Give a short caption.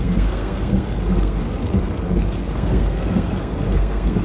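Heavy thunderstorm rain pouring steadily, with a constant deep rumble underneath and no break or single loud clap.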